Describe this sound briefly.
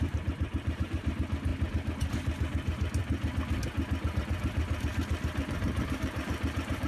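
Small fishing boat's engine running steadily under way, a rapid even pulsing, with water splashing along the hull.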